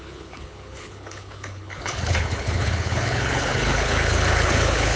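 A Honda scooter's single-cylinder engine is kick-started about two seconds in, catches, and then runs steadily.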